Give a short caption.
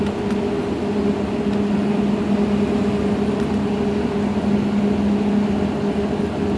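Steady electrical hum with a higher buzz over a faint hiss.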